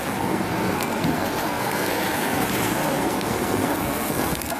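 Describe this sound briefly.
Tyre hum from a pack of recumbent trikes and velomobiles rolling past on tarmac, mixed with wind on the microphone.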